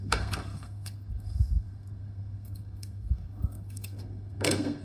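Masking tape being handled, pulled from the roll and torn: two short rasps, the louder one near the end, among faint clicks and light knocks.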